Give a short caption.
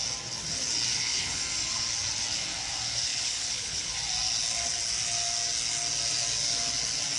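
Mechanical sheep-shearing handpiece, driven through a jointed drive rod, running steadily as it cuts through a sheep's fleece: a constant high whir over a low hum.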